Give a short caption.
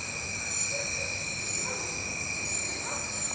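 Night chorus of crickets and cicadas: several steady high-pitched trills at different pitches, one of them pulsing evenly.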